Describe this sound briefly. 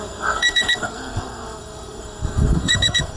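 ZLRC SG906 Pro drone's remote controller beeping.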